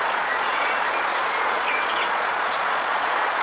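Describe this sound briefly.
Garden birds: small birds give short, high chirps here and there throughout.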